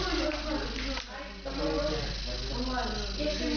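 Indistinct voices talking in a large echoing hall over a steady low hum, with one short sharp click a little over half a second in.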